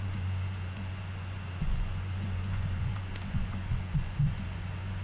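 Scattered faint clicks of a computer mouse and keyboard, a key press and mouse-wheel ticks, over a steady low hum.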